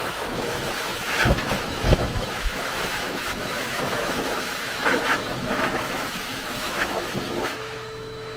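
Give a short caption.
Pet blow dryer running: rushing air with rustling and knocks as it is worked over a dog's coat.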